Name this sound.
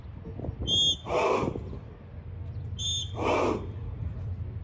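whistle and group shout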